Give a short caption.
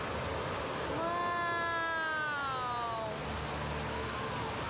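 Steady rush of a fountain's water curtain cascading around its base.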